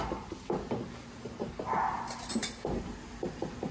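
Wooden spoon knocking and scraping in a stainless steel frying pan, breaking browned ground beef and sausage into small chunks: a run of irregular short clacks.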